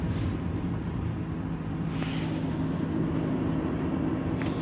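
Steady engine hum and road noise heard inside a moving car's cabin, with a brief whoosh about two seconds in.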